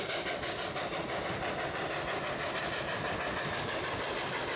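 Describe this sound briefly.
GWR Large Prairie steam tank locomotive passing with a passenger train: rapid, regular exhaust beats as it approaches, a loud hiss of steam as the engine goes by.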